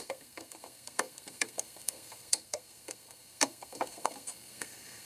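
Small plastic LEGO pieces clicking and tapping irregularly as a LEGO crib is handled and fitted back onto the floor studs, with the sharpest clicks about two and a half and three and a half seconds in.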